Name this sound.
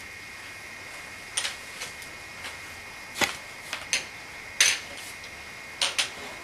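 clicks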